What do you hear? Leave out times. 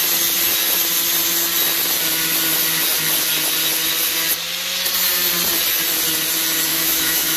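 Angle grinder with a sanding disc grinding down weld seams on a steel car floor pan: a continuous high motor whine over a harsh rasp of disc on metal.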